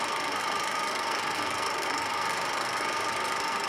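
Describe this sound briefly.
Steady mechanical whirring and clatter of a running film projector, with two constant whining tones, unchanged across the picture's cuts.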